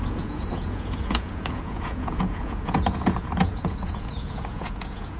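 Scattered small clicks and taps of a hand Torx screwdriver working the screws on a car's fog-light surround, with birds chirping in short repeated notes in the background and a steady low rumble.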